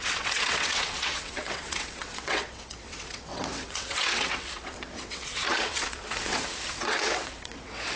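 Paper pages of a notebook being handled and turned, a series of short crinkly rustles.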